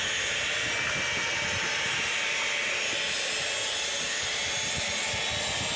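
SS-2000 standing-seam roof seaming machine running along a metal roof panel seam, its motor and forming rollers giving a steady whine over loud, even noise.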